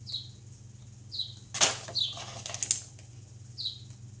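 A small bird chirps in the background, four short high chirps that each slide downward. Around the middle, a plastic-sleeved sticker sheet being handled crackles twice sharply, the first crackle the loudest sound.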